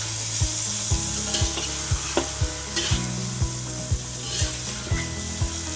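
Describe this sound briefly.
Pig trotters sizzling in hot oil in a wok while a spatula turns them, with a few sharp scrapes and knocks against the pan.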